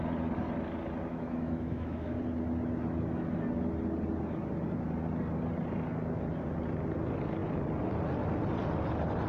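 Police helicopter's rotors making a steady drone with a low pitched hum, growing weaker after the first few seconds as it moves away. A broad rushing noise grows louder near the end.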